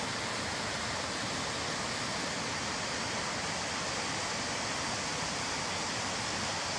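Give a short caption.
Waterfall rushing in a steady, even hiss.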